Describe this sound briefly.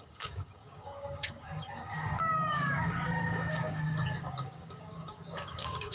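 Mouth sounds of eating adobo chicken feet: wet chewing and sucking with many small sharp clicks.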